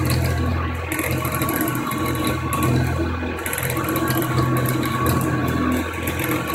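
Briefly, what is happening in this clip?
CNC mini mill's spindle running with an end mill cutting into a metal plate: a steady whine over a low hum.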